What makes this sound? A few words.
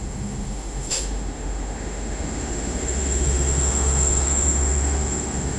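truck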